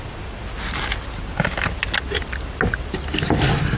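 Wooden spoon stirring chunks of avocado and tomato in sauce inside a small metal pot: soft wet mixing with a few sharp knocks and scrapes of the spoon against the pot, the loudest nearly three seconds in.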